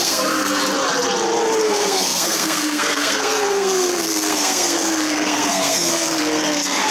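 Several late model stock cars' V8 engines run at racing speed as the pack goes by one car after another. The engine notes overlap and each falls in pitch as it passes.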